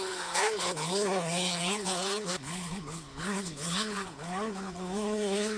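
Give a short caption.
Yamaha YZ125 two-stroke motocross engine under hard riding, its pitch repeatedly climbing and dropping as it revs out and shifts.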